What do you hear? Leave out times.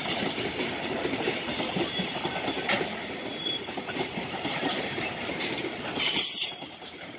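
A long freight train of container wagons loaded with 5-ton containers rolling past at speed. The wheels rumble and clatter on the rails, with spells of high-pitched wheel screech.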